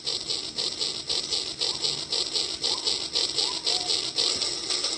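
Battery-powered toy train running along its plastic track, with a rapid, even mechanical rhythm of about four beats a second. A couple of short whistled calls come in about three and a half seconds in.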